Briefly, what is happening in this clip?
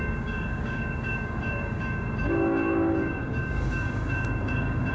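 Union Pacific diesel freight locomotive approaching at speed, its engine running with a steady high whine over the rumble.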